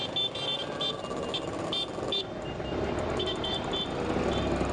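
Several motorcycle, moped and scooter engines running as a line of bikes rides past, with short, high-pitched beeps repeating several times a second through most of it. A deeper engine rumble builds from past halfway as a larger bike comes close.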